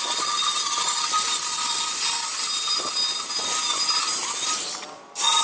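Electric angle grinder with a flap disc, switched on and running with a steady high whine. It winds down about five seconds in and is started again at once.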